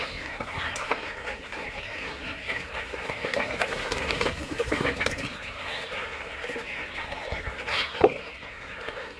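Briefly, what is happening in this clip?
A large flock of local desi chickens, hens and roosters, clucking together in a continuous mass of chatter, with a few sharper single sounds standing out.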